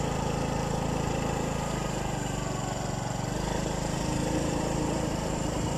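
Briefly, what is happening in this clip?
A small engine running with a steady, even hum.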